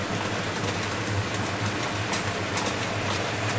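Model railway tank wagons rolling past on the track, their wheels giving irregular sharp clicks over rail joints, a few louder ones between about two and three seconds in, over a steady low hum.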